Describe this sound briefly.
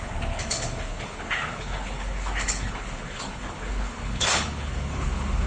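Metal clinks and scrapes of a chuck key working the jaws of a lathe's four-jaw chuck.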